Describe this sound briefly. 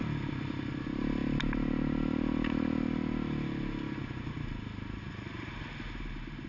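Gio X33 140 cc pit bike engine running under way, its pitch rising and falling as the throttle opens and closes, with a few sharp knocks from bumps.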